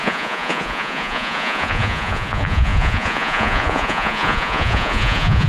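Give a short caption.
Mountain bike tyres rolling over a dirt and gravel trail: a steady hiss with scattered small clicks and knocks. Wind buffets the microphone now and then.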